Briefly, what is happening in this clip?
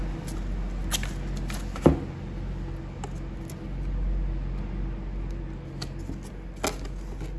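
Hands working wiring and plastic parts into a foam drone fuselage's battery bay: scattered light clicks and knocks.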